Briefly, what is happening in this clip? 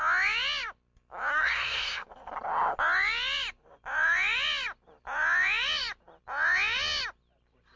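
Armadillo calling over and over.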